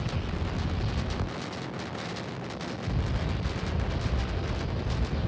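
Starship SN8's three methane-fuelled Raptor rocket engines firing in ascent burn: a heavy rumble with sharp crackling throughout, the low end dipping for a while in the middle and swelling again.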